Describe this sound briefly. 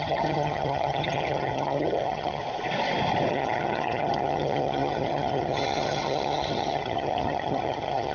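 Scuba diving heard underwater through a camera housing: a steady muffled gurgle of exhaled regulator bubbles and water noise.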